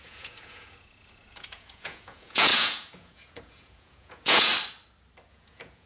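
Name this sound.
nail gun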